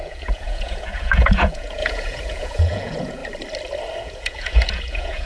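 Muffled underwater sound from a GoPro held underwater by a swimmer: a low rumbling wash of water with a few dull thumps and faint ticks as the swimmer moves.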